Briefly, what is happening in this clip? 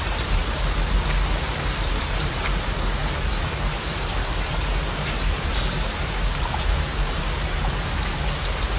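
Waterfall pouring steadily into a pool, a constant rush of water. Over it, insects keep up a steady high shrill, with bursts of rapid chirping trills.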